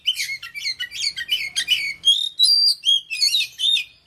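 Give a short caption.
Oriental magpie-robin singing.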